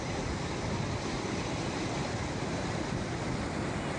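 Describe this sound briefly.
Steady roar of rushing lake water swollen by heavy rain.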